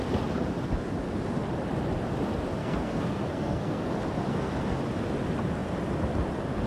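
Steady rushing of whitewater rapids around a kayak at water level, with a few brief splashes.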